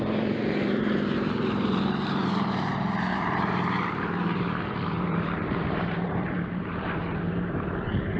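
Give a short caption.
Multi-engine radial piston warbird taking off at full power.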